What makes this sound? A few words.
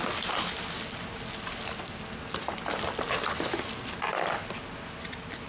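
packaging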